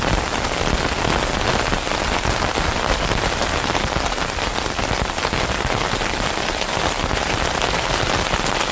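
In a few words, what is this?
rain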